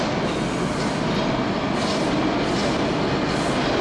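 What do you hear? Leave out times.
Subway train of R179 cars approaching through a tunnel: a steady rumble of wheels on rails.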